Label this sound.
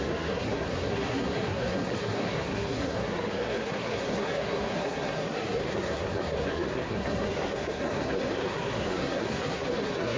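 freight train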